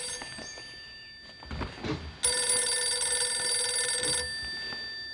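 Corded landline telephone's bell ringing in repeated rings about two seconds long: one ring ends just after the start and a full ring comes about halfway in, dying away slowly. A few soft low thumps come just before the second ring.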